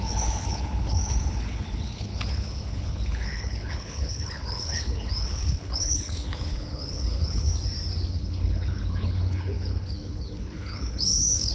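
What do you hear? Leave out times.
Small birds chirping.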